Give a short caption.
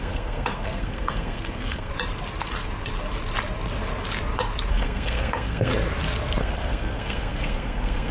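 Wooden spoon stirring and mixing rice into a saucy braised pork dish on a ceramic plate.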